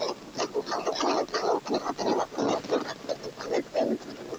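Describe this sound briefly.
Fingernails scratching and tapping fast on a leather chair arm: quick, irregular soft strokes.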